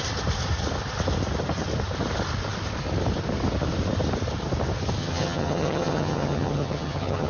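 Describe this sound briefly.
Union Pacific diesel freight locomotives passing close, their engines droning low and loud.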